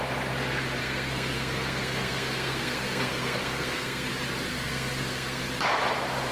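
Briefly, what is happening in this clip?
RK 55 compact tractor's diesel engine running steadily while the land plane behind it scrapes and rattles over the gravel driveway, with a few sharp clanks along the way.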